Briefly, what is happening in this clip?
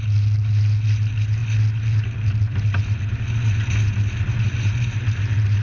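Suzuki Samurai driving at a steady cruise: a constant low engine and road drone with little change. It is muffled through the camera's sealed waterproof case.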